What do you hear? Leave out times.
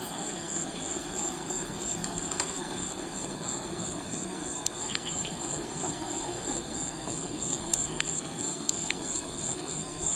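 Night insects calling in the undergrowth: a high, steady trill with a regular pulsing beat over a background hum of other insects.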